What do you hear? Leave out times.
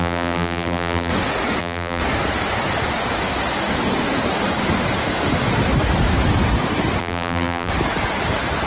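Waterfall and a swollen, muddy river in flood rushing steadily, a constant broad water noise, with a few brief low bumps.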